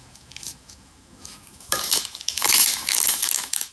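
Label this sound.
plastic packaging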